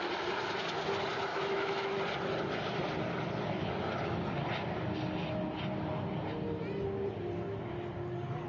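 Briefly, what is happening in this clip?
Hawker Hunter F.58A jet flying past.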